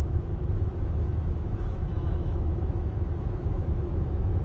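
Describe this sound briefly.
Steady low road rumble heard inside the cabin of a 2023 Hyundai Palisade cruising at highway speed.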